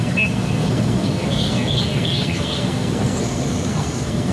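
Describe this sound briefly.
Songbirds calling over and over.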